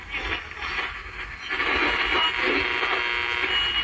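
Radio receiver of a 1970s AM/FM record player being tuned between stations: uneven static and hiss with snatches of broadcast sound, and a short high whistle near the end.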